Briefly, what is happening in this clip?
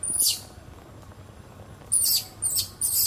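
Macaque calls: a series of shrill, high-pitched cries.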